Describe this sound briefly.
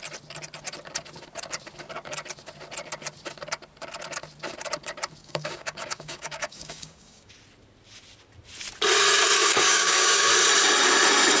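Workshop tool sounds.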